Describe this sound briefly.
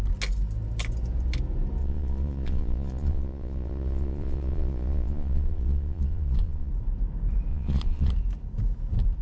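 A car being driven, heard from inside the cabin: a steady low rumble of engine and road noise.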